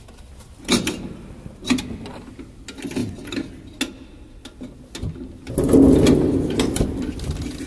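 Handling noise from a phone held against a jacket and clothing: sharp knocks and clicks, with a longer stretch of loud rubbing and rustling about five and a half seconds in.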